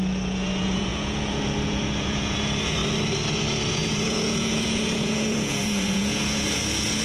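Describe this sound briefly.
Pro Stock pulling tractor's turbocharged diesel engine at full throttle, hooked to the sled.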